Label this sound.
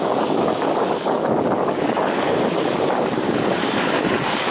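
ocean waves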